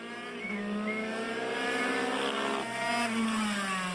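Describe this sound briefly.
Race motorcycle engines revving hard as the bikes accelerate and brake around the circuit, their pitch climbing and dropping repeatedly.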